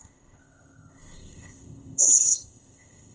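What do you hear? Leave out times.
Male blue-crowned hanging parrot (serindit) giving its breeding calls to a female: short, high-pitched chirps, singly or in quick twos and threes.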